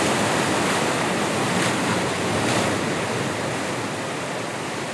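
Sea surf: an even wash of breaking waves with two faint swells, fading out gradually.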